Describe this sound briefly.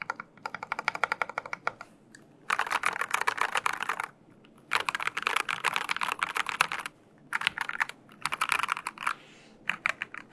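Fast typing on a Dark Project KD83a mechanical keyboard with factory-lubed Dark Project g3ms Sapphire linear switches in a steel plate and CSA PBT keycaps.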